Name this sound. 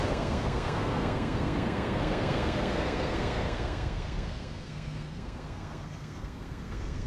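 ocean surf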